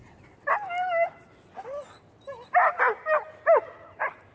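Dog barking up a tree at a squirrel: a long high whine about half a second in, then a rapid string of short, high yelps and barks, many falling in pitch.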